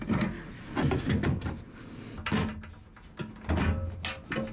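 Metal knocks and clunks of a bolted-in aluminium storage box being freed and lifted out of a vehicle's cargo area, with a sharp bang about two seconds in. A low hum sets in near the end.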